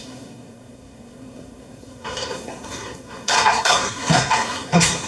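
Kitchenware being handled: a quick series of clinks and clanks of a pot and utensils, with a ringing metallic tone, starting about three seconds in over a faint steady hum.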